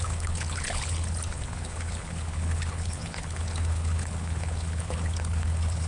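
Water trickling and splashing as a hand works a mesh keep net in shallow lake water, with scattered small drip-like clicks over a steady low rumble.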